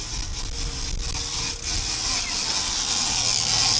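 Boat's outboard engines running steadily under way, with wind and rushing water over them.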